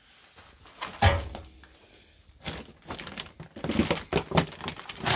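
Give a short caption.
Footsteps crunching through debris and crinkling plastic trash on a littered basement floor.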